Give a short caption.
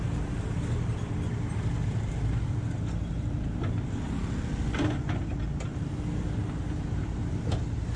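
JCB 3DX backhoe loader's diesel engine running steadily under load while the bucket digs, with scattered knocks and scrapes of the bucket in the soil.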